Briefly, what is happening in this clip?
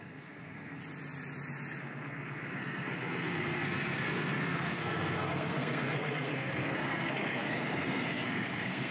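CC206 diesel-electric locomotive hauling a passenger train past at close range.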